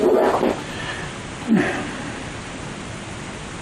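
A short vocal noise from a man, a brief grunt or snort whose pitch slides downward, under two seconds in, then low quiet room tone.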